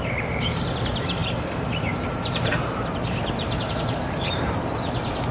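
Outdoor garden ambience: small birds chirping and trilling on and off, faint and high, over a steady low background noise.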